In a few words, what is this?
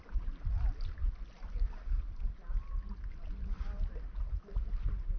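water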